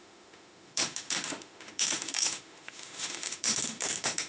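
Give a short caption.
A K'NEX ball rolling and clattering down the caged helix and radial maze of a K'NEX ball machine, plastic ball on plastic rods and connectors.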